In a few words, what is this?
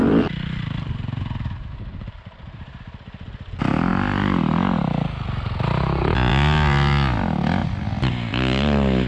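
dirt bike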